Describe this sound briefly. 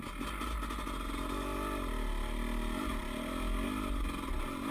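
Dirt bike engine running as the bike is ridden over rough trail, its revs rising and falling.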